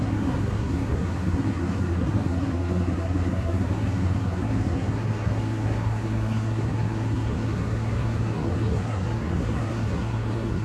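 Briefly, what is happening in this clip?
Hino 1J bus engine running hard at steady highway speed, heard from the driver's cabin as a loud, even drone with a steady low hum.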